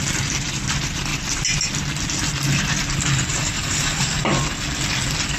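Spiced curry masala sizzling in a pan as pieces of vegetarian mutton are stirred into it, with two sharp clicks of the utensil a little before two seconds in and a louder knock at about four and a half seconds.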